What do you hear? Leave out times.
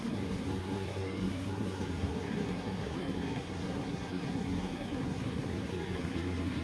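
PAZ 320414-05 bus's diesel engine running steadily while the bus drives along, heard inside the passenger cabin as a low drone with road noise.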